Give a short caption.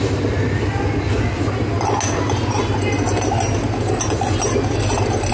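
A metal spoon clinking against a ceramic bowl as a sauce is stirred.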